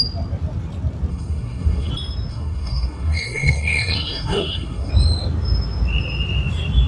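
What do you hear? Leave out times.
Steady low rumble of street traffic, with a scatter of short, high-pitched squeaks at varying pitches.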